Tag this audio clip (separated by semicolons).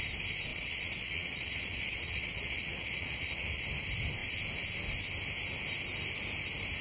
summer; urban; cricket; Heavy; rural; chirping; nature